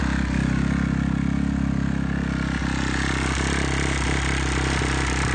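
2010 Kawasaki KX250F's four-stroke single-cylinder engine idling steadily on choke, running cold just after a one-kick start.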